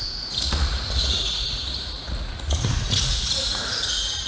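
Basketball game in a gym: a ball bouncing on the hardwood several times, sneakers squeaking, and voices in the background.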